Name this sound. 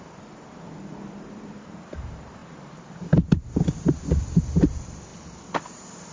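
wood boards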